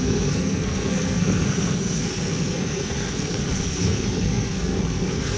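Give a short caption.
A double-stack intermodal freight train's cars roll past.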